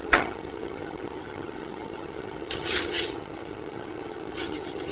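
A sharp click as the metal ring is handled, then two short bursts of a blade scraping on the painted wooden frame board, over a steady low hum.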